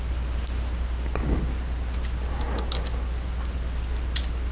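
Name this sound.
computer mouse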